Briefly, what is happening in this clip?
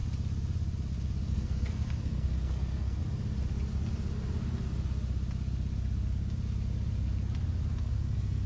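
Squid and onions sizzling hard in a wok over a high gas burner, whose flame gives a steady low rush underneath.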